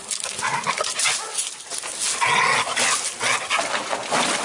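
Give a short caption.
Two dogs, a Border Collie mix and a mixed-breed, playing around a fabric agility tunnel: scuffling and rustling noises in several spells.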